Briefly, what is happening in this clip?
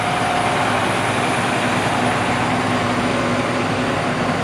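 New Holland T9.450 four-wheel-drive tractor and CR8090 combine harvester running while harvesting corn.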